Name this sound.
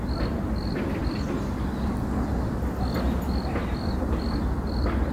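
insect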